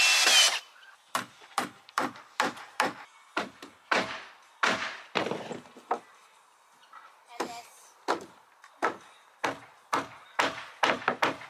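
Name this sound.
drill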